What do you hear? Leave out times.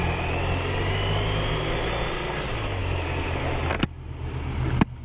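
BMW R1200RT boxer-twin engine running as the motorcycle rides off, heard from the rider's seat.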